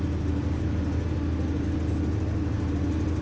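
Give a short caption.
New Holland tractor's diesel engine running steadily, heard from inside the cab, with a steady humming tone over the low engine drone.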